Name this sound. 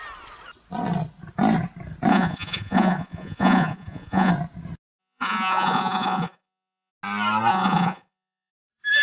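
animals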